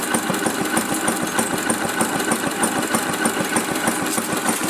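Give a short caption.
1940 Briggs & Stratton WI single-cylinder engine running steadily at a slow idle.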